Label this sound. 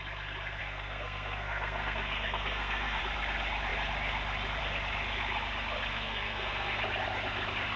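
truck engine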